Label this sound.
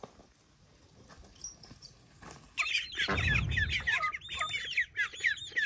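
birds, water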